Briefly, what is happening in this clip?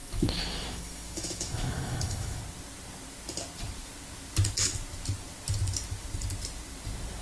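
Computer keyboard typing: irregular, scattered keystrokes and clicks with short pauses between them.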